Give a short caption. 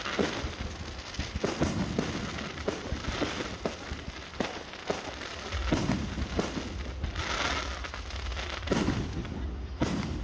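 Aerial fireworks display: shells bursting in an irregular run of sharp bangs, a dozen or more, some coming in quick pairs.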